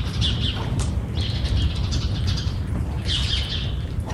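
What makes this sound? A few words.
bird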